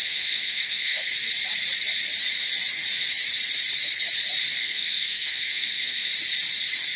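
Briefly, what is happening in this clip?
Steady insect chorus, a constant high-pitched drone that does not change.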